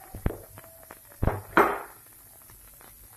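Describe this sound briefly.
Hot oil crackling and spitting in a shallow pan around frying fish steaks, a steady scatter of small irregular ticks.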